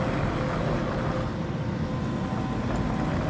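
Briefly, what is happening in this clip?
Kubota SVL compact track loader's diesel engine running steadily as the machine drives on its rubber tracks.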